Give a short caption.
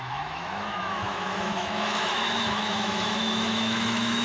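Skoda 130 rally car's rear-mounted four-cylinder engine running hard, revs climbing and dropping again and again through the gears as the car drives the stage.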